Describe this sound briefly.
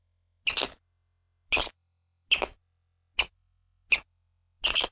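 Quokka biting and chewing a green leaf.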